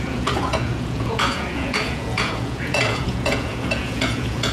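Pork bulgogi sizzling in a hot pan over a portable gas burner, with metal chopsticks clicking and scraping against the pan about twice a second as meat is picked out.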